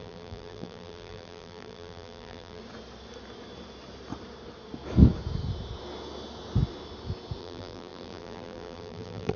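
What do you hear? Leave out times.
Honey bees humming steadily around a hive box they are being moved into, many still clustered at its entrance.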